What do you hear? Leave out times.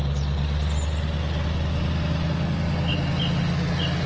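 Simulated diesel truck engine from an RC dump truck's sound module, running steadily as the truck drives.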